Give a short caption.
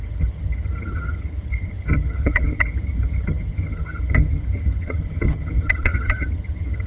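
Sailboat under way under sail, with a steady low rush of wind and water past the hull. Scattered sharp clicks and knocks from gear on deck come in small clusters.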